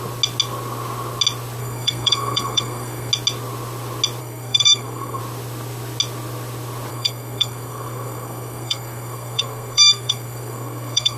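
SOEKS radiation detector beeping at irregular, random intervals, about two a second and sometimes in quick pairs. Each beep is a detected particle, with the meter reading about 0.54 microsieverts per hour from a rain sample, almost four times background.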